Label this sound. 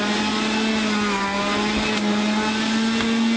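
juicer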